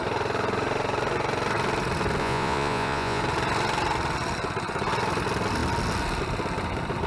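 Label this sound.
mini bike engine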